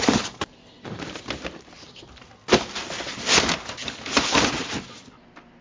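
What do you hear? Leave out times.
Camping gear being handled and packed.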